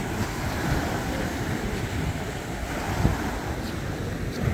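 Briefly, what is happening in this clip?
Small sea waves breaking and washing up onto a sandy shore.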